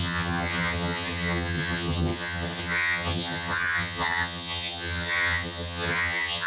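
Birds calling outdoors: a series of short calls repeating every second or so, with faint steps along the lane.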